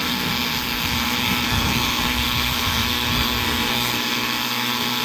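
Ryobi One+ 18-volt cordless pressure washer running steadily: the electric pump motor makes a steady hum, and the water jet hisses against a greasy engine oil pan on asphalt.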